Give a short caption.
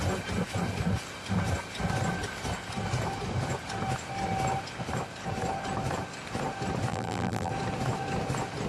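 Adhesive courier-bag making machine running: a fast, regular mechanical clatter.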